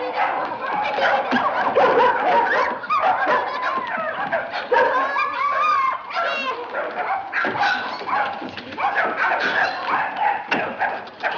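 Several dogs barking, yipping and whining at once, their calls overlapping without a break.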